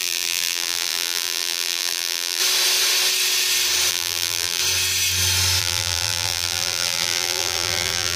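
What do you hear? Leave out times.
Angle grinder running with an abrasive disc and grinding through the nut of an exhaust flange bolt: a steady high grinding hiss over the motor's whine, which dips in pitch now and then as the disc bites.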